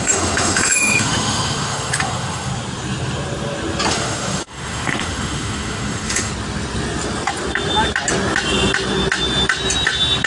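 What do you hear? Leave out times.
Hammer striking steel parts of a Swaraj Mazda truck gearbox during assembly.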